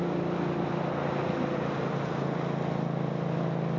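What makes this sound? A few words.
boat engine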